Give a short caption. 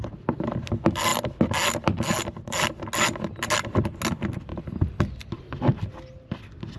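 Hand socket ratchet clicking rapidly as it backs out a bolt under a car's bumper cover.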